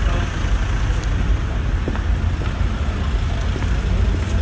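Street traffic noise: a steady low rumble of vehicle engines, with a few faint clicks.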